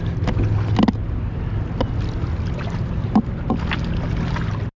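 Steady rush of swift river current below a dam, with a low steady hum under it and a couple of brief knocks; the sound drops out for a moment near the end.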